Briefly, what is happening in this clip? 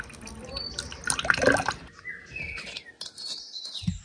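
Water splashing in four short bursts.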